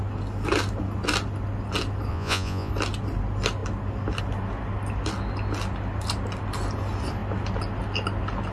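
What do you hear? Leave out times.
Close-miked chewing of a mouthful of crispy deep-fried food, with irregular crunches scattered through, over a steady low hum.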